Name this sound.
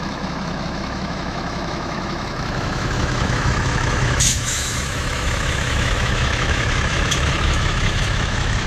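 fire engine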